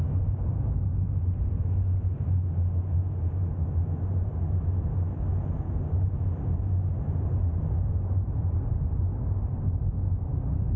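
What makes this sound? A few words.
car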